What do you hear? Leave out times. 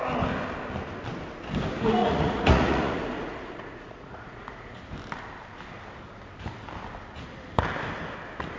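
Indistinct voices with a few thuds of bodies and feet on gym mats during an amateur wrestling bout.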